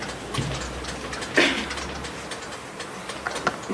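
A few light, scattered ticks and taps, the clearest about one and a half seconds in and two close together near the end, over a low hum that fades about halfway through.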